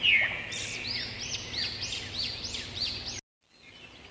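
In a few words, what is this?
bird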